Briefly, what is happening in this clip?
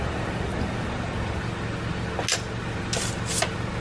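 Aluminium drink cans being shotgunned: a few sharp clicks and snaps from the ring-pull tabs cracking open and the cans being handled, over a steady low hum.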